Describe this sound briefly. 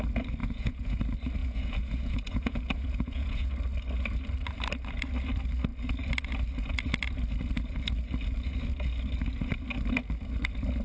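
Wind rumbling on a GoPro microphone as a mountain bike rides over a bumpy grass and dirt track, with frequent rattles and knocks from the bike over the bumps.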